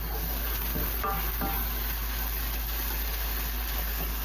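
Raw rice frying in oil in a nonstick pan, sizzling steadily while a wooden spoon stirs and scrapes through it, with one light knock about a second in. The rice is being toasted in the seasoned oil before liquid is added, so it gives off less starch.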